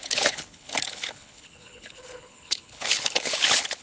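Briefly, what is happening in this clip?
Hand tools scraping and rustling in dry sandy soil beside a hole.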